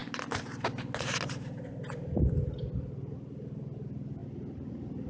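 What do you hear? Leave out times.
Clicking and scraping of the hand line and gear being handled during a cast from a canoe.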